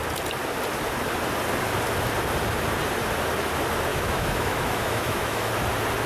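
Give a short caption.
Shallow stream water running steadily over rocks.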